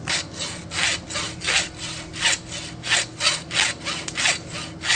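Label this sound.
sawing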